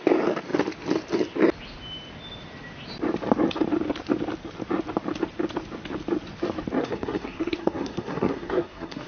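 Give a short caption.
Rustling and scraping of banana leaves and dry leaf litter being handled, thick with quick clicks.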